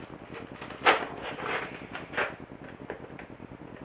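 Hands working at a taped cardboard shipping box to open it: rustling and scraping, with a sharp crack about a second in and a second, shorter one a little over two seconds in.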